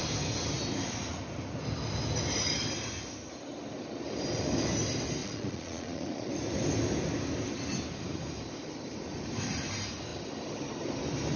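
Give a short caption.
Double-stack intermodal container cars rolling over a steel girder railway bridge.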